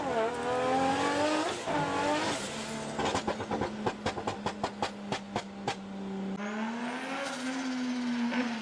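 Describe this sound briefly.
Single-turbo Nissan RB26 straight-six in a Skyline, heard from inside the cabin, pulled hard through the gears: the engine note climbs steeply and drops back at each upshift, several times, with steady cruising between pulls.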